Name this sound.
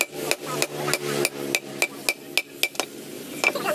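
hammer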